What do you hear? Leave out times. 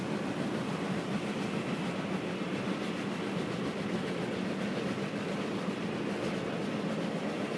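JNR Class C62 steam locomotive train running with a steady noise, played back from a 1971 vinyl recording.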